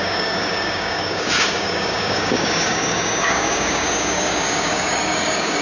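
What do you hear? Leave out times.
Freight train wheels squealing as the cars roll across a steel truss bridge: a high, steady squeal that drifts slowly up and down in pitch, over the continuous noise of the rolling train.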